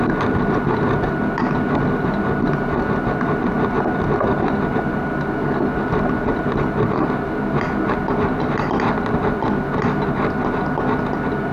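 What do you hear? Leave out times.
A utensil stirring a thick egg-and-flour mixture in a glass bowl, with irregular clicks and scrapes against the glass.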